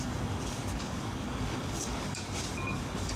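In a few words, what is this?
caliper compressor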